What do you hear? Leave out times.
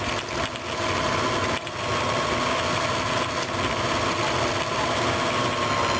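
Radio-controlled model truck running, a whine that rises and falls in pitch as it speeds up and slows, with frequent rattles and knocks as it runs over rough asphalt.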